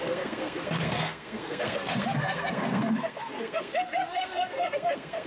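Steady rain hiss on a wet patio, overlaid by men's voices and, in the second half, a run of rhythmic laughter.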